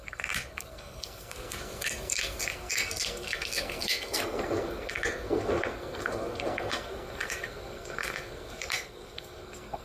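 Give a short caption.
A Pomeranian puppy chewing and crunching a piece of ice, with many scattered crisp crunches and clicks of its teeth.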